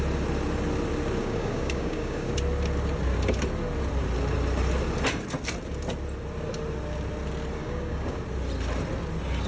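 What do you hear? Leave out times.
Forklift engine running steadily under the lift work, with a whining tone that wavers in pitch as the hydraulics move the forks and load.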